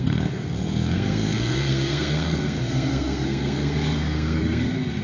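Dirt bike engine running, holding a fairly steady pitch.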